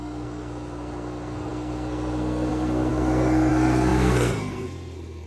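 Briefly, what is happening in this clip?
Stock Yamaha Wolverine RMAX 1000's parallel-twin engine at full throttle on a 0-to-30 mph acceleration run, holding steady revs while wind and tyre noise build.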